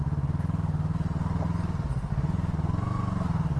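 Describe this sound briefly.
Sport motorcycle's engine running steadily at low speed as the bike rolls over a rough, rocky dirt track, heard from the rider's seat.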